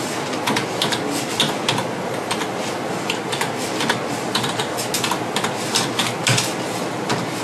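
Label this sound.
computer keyboard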